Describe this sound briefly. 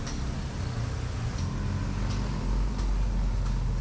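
Steady low rumble of street traffic, with a few light clicks scattered through it.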